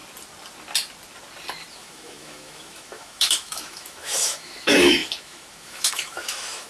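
Close-miked eating: chewing and slurping chow mein noodles eaten with chopsticks, with a few sharp clicks and one loud short burst about four and a half seconds in.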